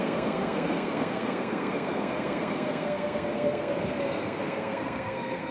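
NS VIRM double-deck electric train moving past along a platform track: a steady rolling rumble and hiss with a faint whine that rises slightly, then slides down near the end.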